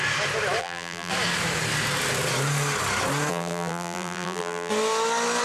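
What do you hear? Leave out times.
Classic Ford Escort rally car's engine at hard throttle.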